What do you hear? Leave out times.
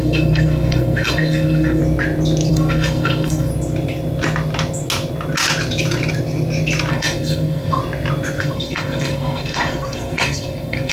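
Hands fitting the slide and parts of a P226-replica spring airsoft pistol back together: scattered light plastic clicks and taps.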